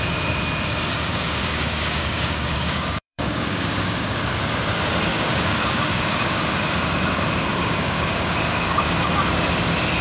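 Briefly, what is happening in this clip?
Self-propelled corn harvester running steadily as it works through standing corn: a continuous engine drone mixed with the noise of the machinery, with a faint high whistle at times.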